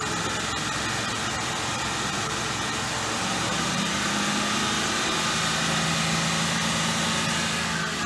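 Pickup truck engine held at high revs, over 3000 RPM, running steadily for an exhaust back-pressure test, easing off slightly near the end.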